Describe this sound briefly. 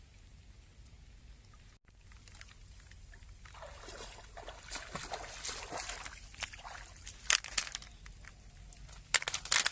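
Water splashing and sloshing as someone searches by hand in shallow water for setua.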